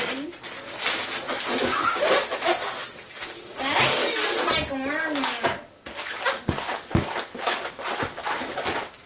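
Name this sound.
balloon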